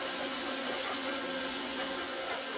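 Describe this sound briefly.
Pressure washer blasting a high-pressure water jet against the underside of a Snapper riding mower's metal deck, a steady hiss over the washer's motor running at a constant pitch.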